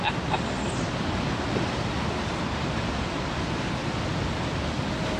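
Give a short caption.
Steady rush of flowing stream water.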